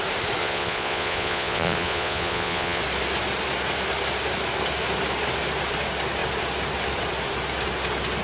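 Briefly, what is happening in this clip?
Steady rush of a mountain torrent, an even hiss of running water.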